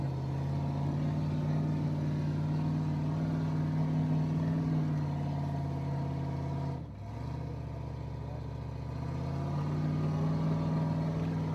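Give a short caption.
Engine of a Toyota LandCruiser 80 Series winch truck running at a held, steady speed, its pitch stepping up or down abruptly a few times.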